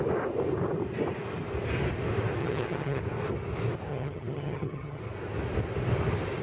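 Double-stack container well cars rolling past at speed: a steady rumble of steel wheels on rail.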